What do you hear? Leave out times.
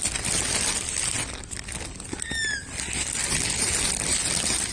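Plastic bread bag crinkling in repeated swells as it is handled. A few short, faint falling bird chirps come and go.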